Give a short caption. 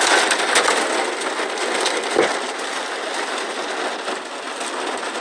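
Heavy rain pattering on the roof and glass of a car, heard from inside the cabin.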